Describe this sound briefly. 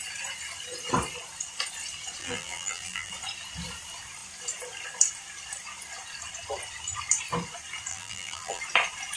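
Chopped onions, bell peppers and tomatoes sizzling faintly in a frying pan, with scattered soft knocks of a wooden spatula stirring them against the pan.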